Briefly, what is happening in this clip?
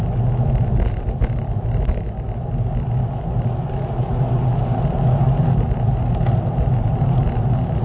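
Steady wind rumble over the microphone of a bike-mounted camera while riding on the road, with tyre and road noise underneath.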